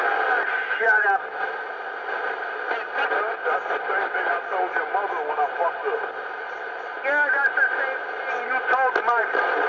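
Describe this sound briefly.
Voices coming over a two-way radio's speaker, thin and band-limited under a constant hiss.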